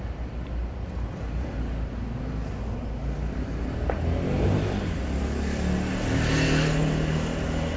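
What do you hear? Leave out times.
Street traffic rumbling beside a city sidewalk.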